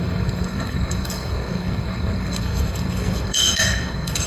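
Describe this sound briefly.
Scattered clinks and taps of chopsticks against a stainless steel bowl as pieces of skinned rat meat are laid into a fish-sauce marinade.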